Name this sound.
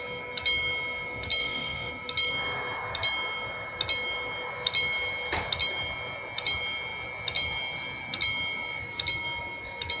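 level crossing bell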